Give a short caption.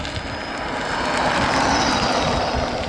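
A Kreidler RMC-E Hiker 3 kW electric scooter passing close by, its high electric motor whine over tyre noise on the road.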